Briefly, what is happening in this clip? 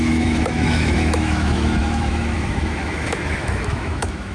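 A long heavy fish knife chopping through a large fish on a wooden log chopping block.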